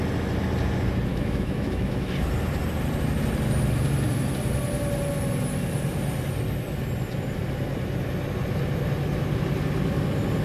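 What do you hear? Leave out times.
Logging truck's diesel engine running steadily while driving.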